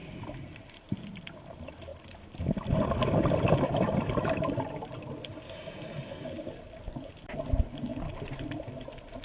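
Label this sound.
scuba bubbles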